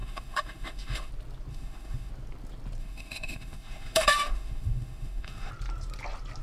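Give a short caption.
Metal spatula scraping a cast iron skillet and knocking food onto plates, with several short clinks that ring briefly.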